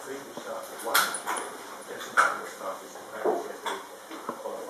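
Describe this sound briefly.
Domestic cat making several short, quiet cries at irregular intervals.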